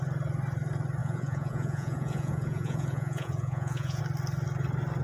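Motorcycle engine running at a steady pace while riding, heard from the rider's seat, with a haze of wind and road noise over it.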